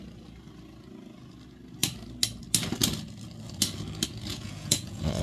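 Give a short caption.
Two Beyblade X tops, Lightning L-Drago and Wizardarrow, spinning on a plastic stadium floor with a steady low whir.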